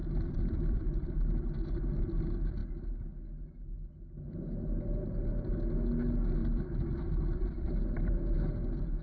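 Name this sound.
truck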